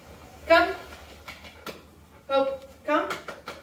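A person's voice in a few short calls, with a few light clicks between them.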